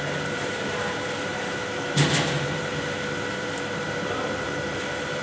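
Steady electrical hum with faint high whine tones from a powered control panel, with one short knock about two seconds in.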